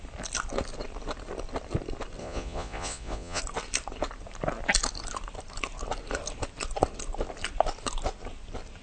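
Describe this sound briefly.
Close-miked eating of raw marinated shrimp: crisp crunching bites into the shrimp and chewing, with many small sharp clicks throughout.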